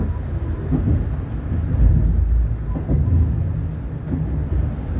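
Steady low rumble of a moving train heard from on board: running noise of the wheels rolling on the rails.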